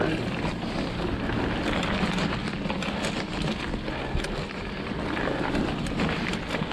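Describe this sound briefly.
Mountain bike riding down a dirt singletrack: steady tyre noise on the dirt with the bike rattling and clicking over bumps throughout.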